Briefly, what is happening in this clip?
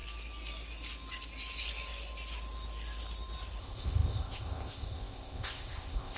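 Night insects calling in a loud, steady, high-pitched drone, with a low rumble underneath.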